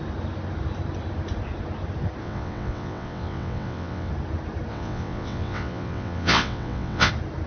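Button clicks from the handheld controller used to move the cursor through a TV streaming menu. Several faint clicks come first, then two sharper clicks near the end, less than a second apart, as a title is selected and starts loading.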